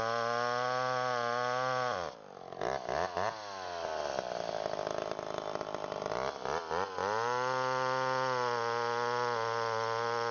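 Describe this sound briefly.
Vintage two-stroke chainsaw at full throttle bucking a log, its pitch wavering as the chain loads in the cut.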